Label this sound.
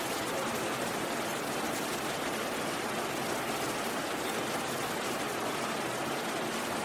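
noise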